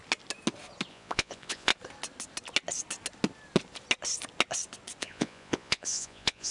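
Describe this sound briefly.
A man beatboxing close to the microphone: a fast run of mouth-made clicks and pops, with now and then a short hissing cymbal-like sound.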